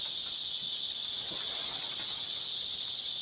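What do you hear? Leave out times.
Steady, high-pitched chorus of insects, unbroken throughout, with faint rustles and clicks of split bamboo strips being woven into a basket.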